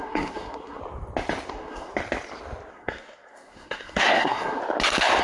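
Two close shotgun shots about a second apart, each trailing off in a long echo, after several fainter sharp cracks.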